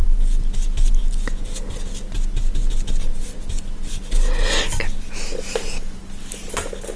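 A makeup contour brush rubbed and stroked against the camera and microphone, making close scratchy brushing sounds with many small clicks and some low thumps of handling.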